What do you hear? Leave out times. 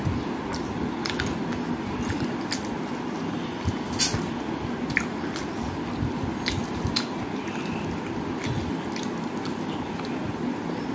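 Fingers squishing and kneading cooked rice mixed with dal on a steel plate.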